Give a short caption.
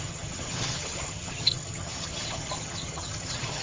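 Outdoor ambience: a low steady hum under faint, rapid bird chirping.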